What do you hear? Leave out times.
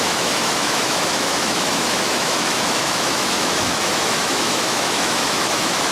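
Whitewater rapids rushing loudly and steadily over a boulder-strewn ledge, an unbroken wash of water noise.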